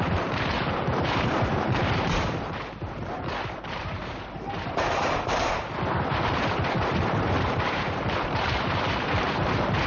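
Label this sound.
gunfire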